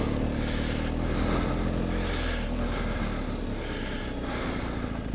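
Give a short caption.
BMW R 1250 GS Adventure's boxer-twin engine running as the bike rides a gravel track.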